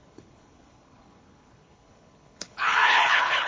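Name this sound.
cricket bat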